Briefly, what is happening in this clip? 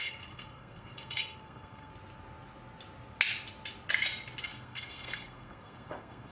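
Stainless steel parts of a rotary grater (crank, drum and housing) clinking and clattering as they are taken apart and fitted back together.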